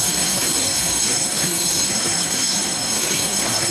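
Taiwan Railways EMU700-series electric multiple unit close by, its electrical equipment giving a steady hum with thin high-pitched whines over it.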